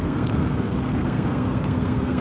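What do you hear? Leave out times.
Yamaha motorcycle cruising at highway speed: a steady rush of wind over the microphone, with the engine running at an even pitch underneath.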